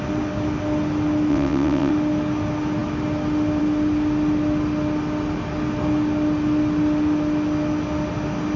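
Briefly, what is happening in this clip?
SW BA 422 CNC horizontal machining center milling a metal block with a face mill.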